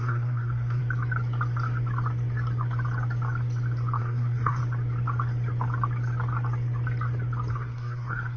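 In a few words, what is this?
aquarium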